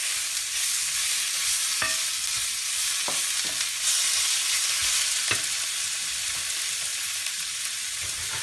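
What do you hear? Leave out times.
Fish pieces sizzling in a frying pan with onion and garlic in coconut oil, steady hiss throughout. A wooden spatula scrapes and knocks against the pan as the fish is stirred.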